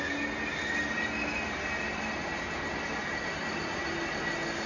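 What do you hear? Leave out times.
Hunter railcar diesel multiple unit running along the platform: a steady rumble of engine and wheels.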